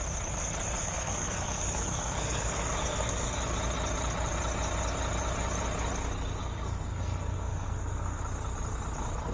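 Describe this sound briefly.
A 2015 Volvo VNL truck tractor's Volvo diesel engine idling steadily, with a steady high whine above the low idle.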